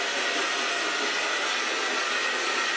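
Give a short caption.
Rivarossi HO-scale Norfolk & Western Y6b 2-8-8-2 model locomotive running on its track: the electric motor and gear train give a steady whirring, with the wheels rolling on the rails.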